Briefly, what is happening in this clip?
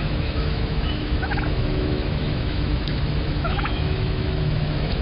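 Wild turkeys calling.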